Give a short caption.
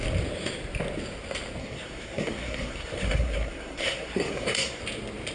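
Footsteps on a concrete stairwell and the rustle of clothing and gear, with scattered clicks and knocks from handled equipment.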